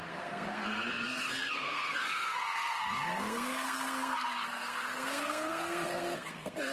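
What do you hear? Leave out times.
BMW M3 E36 race car drifting through tight corners: its straight-six engine revs climb and drop again and again with throttle and gear changes while the rear tyres squeal and slide.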